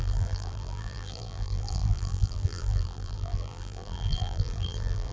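Wind buffeting the microphone in uneven low rumbles, with faint bird chirps over it.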